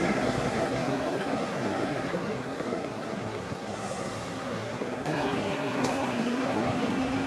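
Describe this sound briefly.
Traffic noise in a motorway jam.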